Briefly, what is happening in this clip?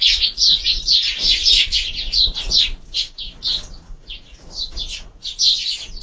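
A flock of sparrows chirping without pause in many short overlapping calls.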